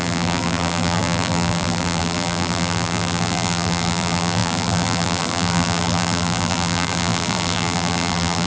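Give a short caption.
Freight train of autorack cars rolling past: a steady low rumble of wheels on rails.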